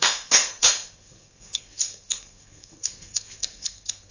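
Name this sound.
clicks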